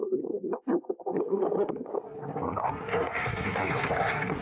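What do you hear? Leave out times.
Seawater sloshing around a microphone that is under the surface.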